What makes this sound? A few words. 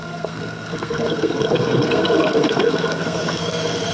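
boat engine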